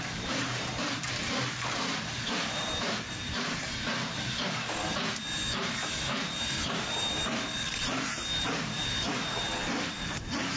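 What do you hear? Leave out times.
Durango & Silverton K-28 2-8-2 steam locomotive No. 473 working.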